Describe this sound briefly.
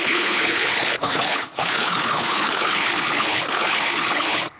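Electric power saw cutting wood.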